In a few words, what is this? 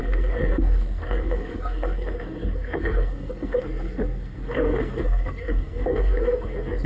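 water lapping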